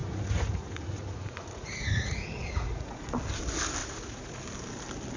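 Crackly rustling of footsteps on dry straw mulch, loudest about three and a half seconds in, with a short wavering whistle about one and a half seconds in.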